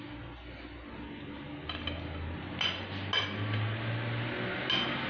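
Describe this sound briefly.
Metal spoon spreading minced meat in an oval glass baking dish.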